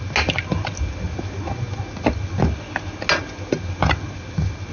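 A metal spoon clicking against a metal pot as fried balushahi are moved about in sugar syrup: about six sharp, scattered clicks.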